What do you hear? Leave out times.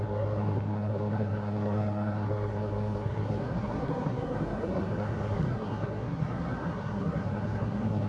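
Fuchs MHL340 material handler's diesel engine running steadily under hydraulic load, with a steady hydraulic pump whine, as the boom and elevating cab are worked.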